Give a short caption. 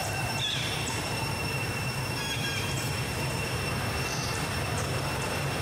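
Insects, crickets or the like, droning steadily on a high even pitch.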